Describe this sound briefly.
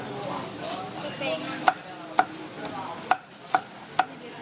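Cleaver chopping through grilled meat on a wooden chopping block.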